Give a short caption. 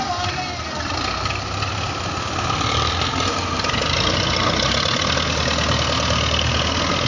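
Diesel tractor engines running steadily at idle, a continuous low hum.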